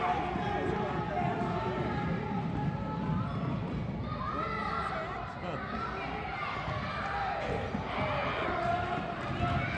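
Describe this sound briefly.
Basketball bouncing on a hardwood gym floor during a game, with many voices calling out and chattering in a large hall.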